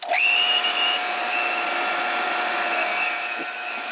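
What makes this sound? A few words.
vacuum pump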